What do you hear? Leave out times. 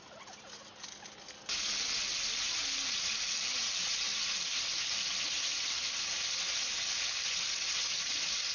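Food sizzling steadily in a hot pan.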